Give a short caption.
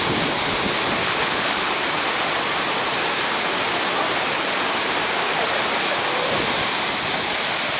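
Waterfall pouring onto rocks: a steady, loud hiss of falling and splashing water, heaviest in the high range.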